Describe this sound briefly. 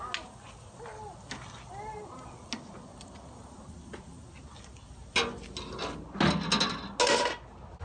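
Metal tongs clicking and scraping against the iron grate of a charcoal grill as pork ribs are turned, in scattered sharp clicks.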